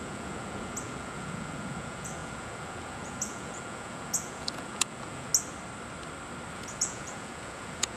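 Male ruby-throated hummingbird giving short, very high chip notes, about nine in all at irregular intervals, coming more often in the second half.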